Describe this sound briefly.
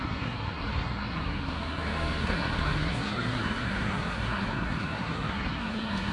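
Steady road traffic noise: motor vehicles running and passing close by.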